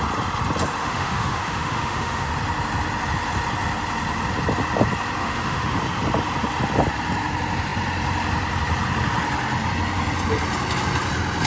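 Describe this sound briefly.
John Deere self-propelled high-clearance sprayer's engine running as the machine drives slowly.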